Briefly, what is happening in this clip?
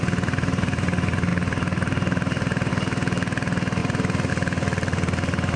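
Rebuilt Briggs & Stratton 17.5 HP engine of a riding lawn tractor running steadily while the tractor mows grass, with its carburetor problems now sorted.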